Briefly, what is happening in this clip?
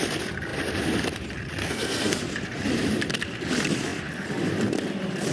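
Slalom race skis carving and scraping on hard, icy snow.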